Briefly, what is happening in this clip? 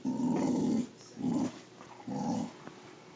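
Dogs growling in play during a tug-of-war over a toy.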